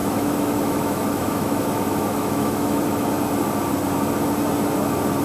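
A steady mechanical hum with several held tones over a rushing noise, unchanging throughout.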